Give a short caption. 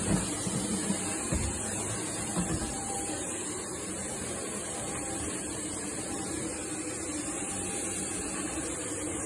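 Shark vacuum cleaner running steadily as it is pushed back and forth over carpet, with several short dull knocks.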